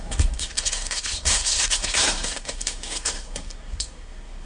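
Baseball trading cards being slid and flicked through by hand: a run of light clicks and sliding swishes, busiest about two seconds in.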